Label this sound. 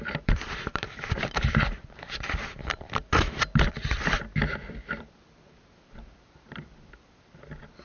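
rustling brush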